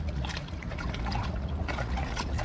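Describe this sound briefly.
Wind buffeting the microphone over water splashing and lapping at a rocky edge, with irregular short splashes and knocks as a caught fish is held in the shallows for release.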